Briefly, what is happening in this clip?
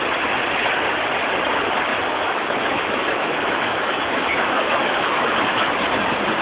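Steady rushing noise of tsunami floodwater surging through a town, carrying debris and wrecked buildings along, unbroken throughout.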